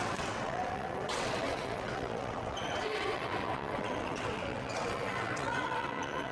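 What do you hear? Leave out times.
Indistinct chatter of several people echoing around a large sports hall, cut through by sharp, irregular strikes of badminton rackets hitting shuttlecocks on the courts.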